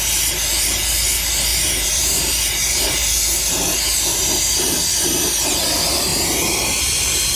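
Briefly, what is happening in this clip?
Brazing torch flame hissing steadily as it heats a copper suction-line joint during soldering of a refrigerant leak repair.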